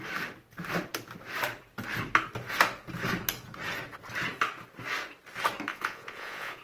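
Plastic water-softener control valve being screwed by hand onto the threaded neck of the resin tank: a rubbing, scraping sound with small clicks, repeated with each turn about every half second or so.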